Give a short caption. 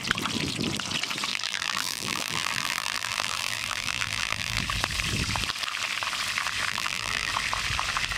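Whole chicken sizzling in hot oil in a frying pan: a steady, dense crackle of tiny spits and pops, with a few dull low thumps.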